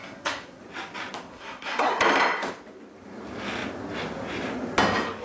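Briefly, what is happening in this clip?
Kitchen clatter: dishes, pans and cutlery knocking and clanking in a string of separate hits while pancakes are made.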